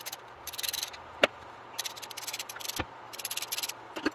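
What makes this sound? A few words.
ratchet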